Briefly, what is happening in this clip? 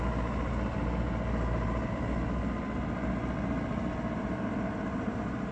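GAM combine harvester's engine running.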